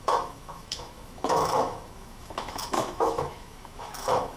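Short, irregular metallic clinks and taps, about seven in all, from bolts and hand tools knocking against the lower intake manifold as its bolts are set in by hand.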